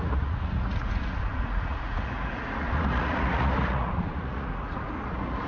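Road traffic passing on a highway: a steady rushing of tyres on asphalt that swells about halfway through and again near the end, over a low rumble.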